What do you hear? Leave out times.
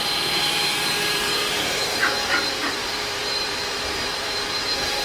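Electric hand mixer running steadily in a mixing bowl, a continuous motor whir with a constant high whine.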